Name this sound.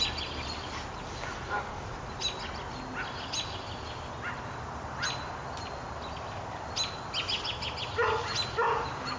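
dog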